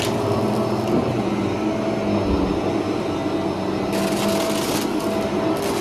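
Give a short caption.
Upright vacuum cleaner running while being pushed over rug and carpet: a steady motor hum with a whine.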